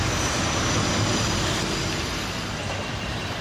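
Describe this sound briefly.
Busy city street traffic: double-decker buses and black cabs passing with a steady rumble of engines and tyres.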